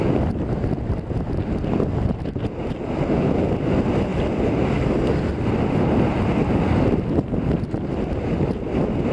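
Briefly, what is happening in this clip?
Wind buffeting the microphone of a helmet camera on a moving mountain bike: a loud, steady rush of noise, heaviest in the low end, swelling and easing as the rider moves.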